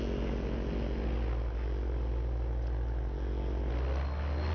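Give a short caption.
Powered paraglider's engine and propeller running loud and steady at high power.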